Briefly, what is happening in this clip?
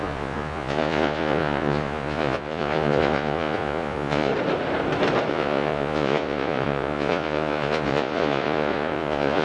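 Large fireworks display: a continuous barrage of many overlapping bangs that runs without a break.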